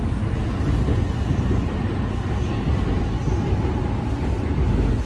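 JR East E531 series AC/DC electric multiple unit running past along the platform: a loud, steady rumble of wheels and running gear on the rails, with a faint whine rising out of it for a second or two partway through.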